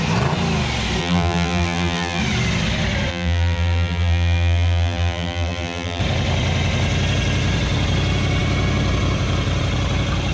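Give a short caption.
A 402 cubic-inch big-block V8 in a hot-rodded 1928 Ford Model A roadster, idling with a deep steady rumble.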